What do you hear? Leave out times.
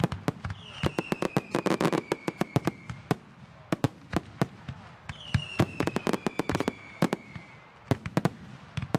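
Aerial fireworks display: a dense barrage of shell bursts and crackling.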